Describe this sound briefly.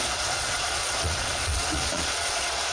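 Food frying in a pan on a gas stove: a faint, steady sizzle.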